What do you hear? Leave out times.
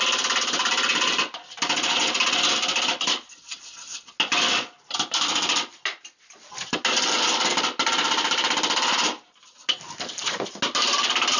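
Rapid mallet strikes on the inside of a Weber kettle grill's steel bowl.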